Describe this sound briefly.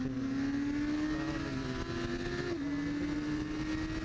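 BMW S1000RR inline-four sportbike engine running at steady cruising revs, its pitch drifting slowly up and down, with wind noise on the bike-mounted microphone.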